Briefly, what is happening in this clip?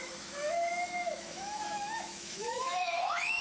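A baby squealing and shrieking in long, held, high-pitched cries.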